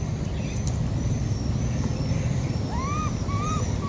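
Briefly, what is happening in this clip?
Baby macaque calling.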